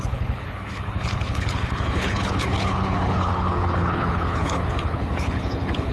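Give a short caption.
A nearby vehicle engine idling with a fast, even chug.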